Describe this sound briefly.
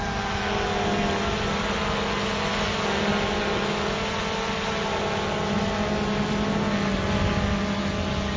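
DJI Mavic 2 Zoom quadcopter hovering close by, its four propellers giving a steady multi-pitched buzzing whine.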